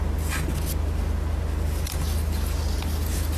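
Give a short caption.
Banknote paper being folded and creased by hand: faint rustling with scattered sharp crackles as the folds are pressed flat.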